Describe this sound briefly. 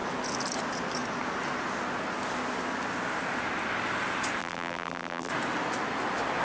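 Steady road traffic noise, a continuous even rush of vehicles, with a few light clicks.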